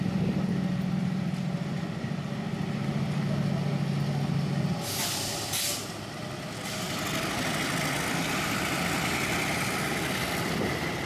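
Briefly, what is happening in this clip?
MLW diesel-electric locomotive passing slowly.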